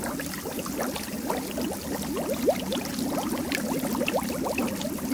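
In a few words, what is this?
animal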